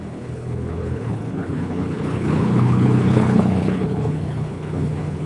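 A motor vehicle's engine running as it passes: a steady low hum that grows louder to about two and a half seconds in, then fades.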